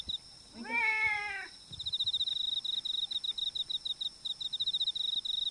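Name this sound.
cat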